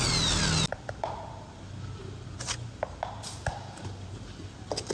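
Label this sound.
electric drill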